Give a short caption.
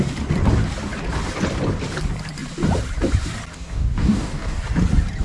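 Wind buffeting the microphone on an open boat at sea, with uneven low rumbling and water sloshing against the hull.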